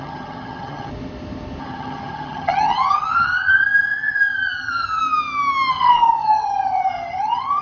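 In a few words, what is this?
fire engine siren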